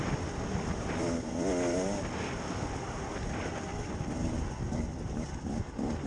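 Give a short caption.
KTM EXC 300 two-stroke enduro motorcycle engine revving hard again and again as the bike accelerates, the pitch climbing in repeated sweeps between throttle chops and gear changes.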